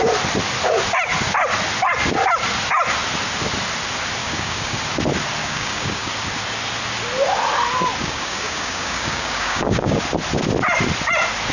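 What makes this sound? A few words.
dog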